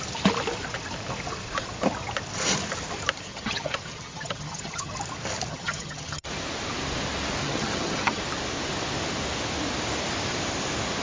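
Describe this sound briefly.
Canoe paddling, a wooden paddle dipping and stroking with irregular knocks and splashes.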